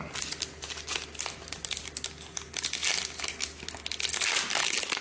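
Foil wrapper of a baseball trading-card pack crinkling as hands work it open, with scattered crackles and louder bursts of crinkling about two and a half seconds in and near the end.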